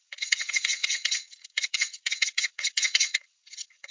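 Hand plane working cherry: three runs of quick, scratchy cutting strokes.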